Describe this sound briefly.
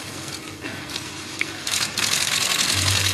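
A hushed chamber.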